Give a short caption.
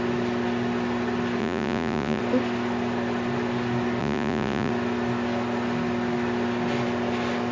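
Steady machine hum at a constant pitch.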